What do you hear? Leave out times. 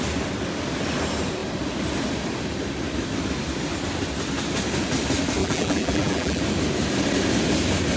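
Freight cars rolling past close by: a steady rumble and clatter of steel wheels on the rails.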